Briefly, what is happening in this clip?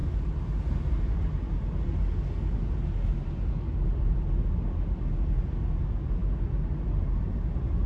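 Steady low rumble of a car driving, heard from inside the cabin: engine and tyre noise on a wet road.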